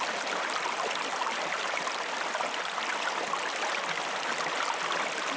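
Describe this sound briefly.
Steady running-water sound like a flowing stream, an even hiss with no breaks.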